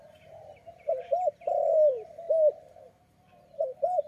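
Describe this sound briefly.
Spotted dove cooing.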